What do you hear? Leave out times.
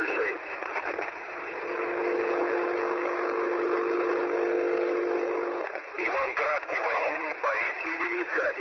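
Russian military shortwave radio voice message received over single-sideband: a Russian voice spells a word letter by letter using phonetic names such as "Zinaida", sounding thin, narrow-band and hissy.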